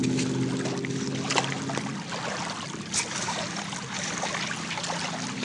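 Small stones clicking and scraping as a child digs with her hands in a pebbly shoreline, over a steady hiss. A steady low hum with several pitches is strong at first, fades about two seconds in, and comes back near the end.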